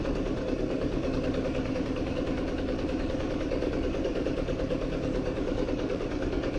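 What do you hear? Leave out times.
Domestic electric sewing machine running steadily at stitching speed, sewing a seam around two layered fabric panels.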